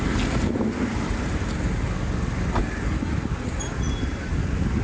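Road traffic noise: vehicles passing on the street, a steady low rumble.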